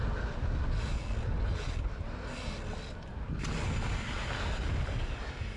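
Mountain bike rolling down a dirt trail: a steady rumble and rattle of tyres and frame, with one sharp knock about three and a half seconds in, fading away near the end.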